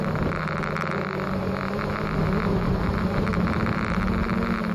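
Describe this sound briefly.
Electric motors and propellers of an X450 radio-controlled aircraft, heard from its onboard camera: a steady buzzing hum whose pitch steps up and down with the throttle.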